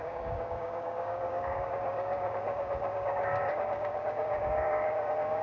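Sangean HD radio's speaker tuned to 1140 on the AM band, putting out a steady two-note whistle that slowly rises in pitch, with faint crackle underneath.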